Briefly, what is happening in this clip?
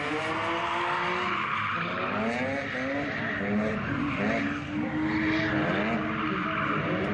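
Cars drifting, a Volvo 240 estate among them: engines revved hard, their pitch climbing and dropping again and again, with tyres squealing through long slides.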